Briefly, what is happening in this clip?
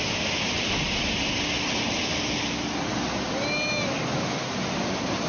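Steady rushing of Changey Falls, a tall waterfall pouring into its pool.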